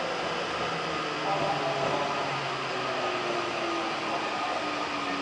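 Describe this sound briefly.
Odakyu 60000-series MSE Romance Car heard from its vestibule deck, slowing for a station stop.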